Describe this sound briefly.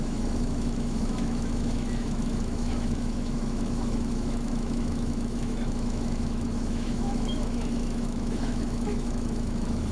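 Volvo B7TL bus, heard from inside the saloon: its straight-six diesel idling under a steady, loud droning hum from the engine cooling fan, the 'hoover' sound these buses are known for.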